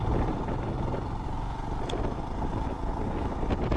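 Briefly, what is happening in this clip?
Motorcycle on the move, its engine running under a steady rush of wind on the microphone.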